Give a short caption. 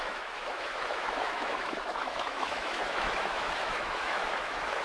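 Water rushing and splashing along the hull of a sailing yacht under way, in surges that swell and ease.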